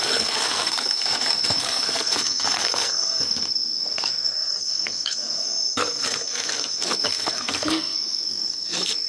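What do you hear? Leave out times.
Aluminium foil crinkling as a foil parcel of baked food is opened, with clicks and scrapes of a knife and fork against the foil and the plate.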